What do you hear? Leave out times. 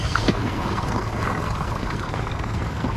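Boat motor running with a steady low hum.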